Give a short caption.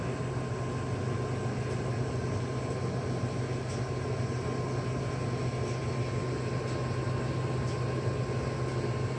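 Steady machine-like hum: a low drone with a thin constant high tone over a hiss, unchanging throughout.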